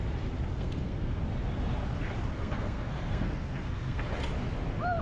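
Wind rumbling steadily on the microphone of a camera carried on a bicycle while riding, with road traffic noise underneath.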